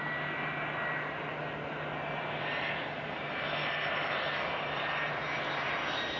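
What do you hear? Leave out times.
Boeing 717 twin rear-mounted turbofans on landing approach.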